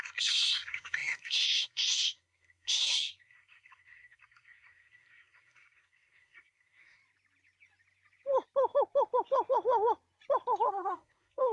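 Broiler chickens in a poultry shed: a few short, loud hissing bursts in the first three seconds, then faint high peeping, and from about eight seconds in a loud, rapid run of wavering calls repeated several times a second.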